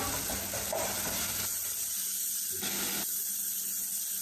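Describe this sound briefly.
Eggs sizzling faintly in a frying pan while a slotted spatula pushes and chops at them, with a few short scrapes and taps against the pan.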